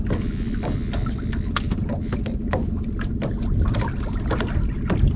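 A small fishing boat under way at trolling speed: a steady low motor rumble, with irregular short clicks and knocks throughout.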